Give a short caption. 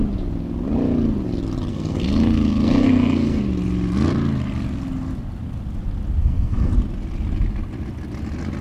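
Formula Offroad buggy's engine revving hard in repeated bursts under load on a steep dirt climb, its pitch sweeping up and down.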